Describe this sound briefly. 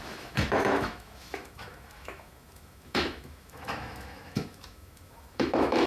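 Kitchenware being handled during cooking.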